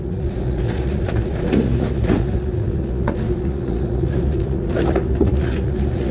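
Plastic trash bags and cardboard crinkling and rustling in irregular bursts as a hand rummages through a dumpster, over the steady low hum of an idling Honda Shadow Spirit 750 V-twin motorcycle engine.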